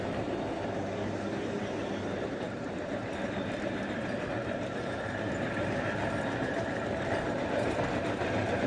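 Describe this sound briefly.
Vintage electric street trams running on track: a steady whirr of traction motors and gears with the rumble of steel wheels on the rails, and a couple of sharp clicks from the wheels.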